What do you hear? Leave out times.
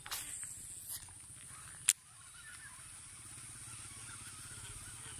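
Outdoor ambience: a steady high insect drone over a low rumble.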